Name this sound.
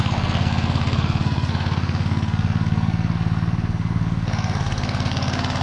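walk-behind tractor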